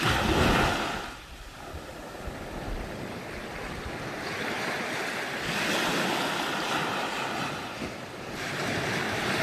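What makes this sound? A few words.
ocean waves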